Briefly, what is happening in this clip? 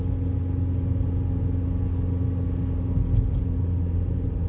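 Volkswagen Lupo driving along, heard from inside the cabin: a steady engine drone that holds an even pitch, over constant tyre and road noise.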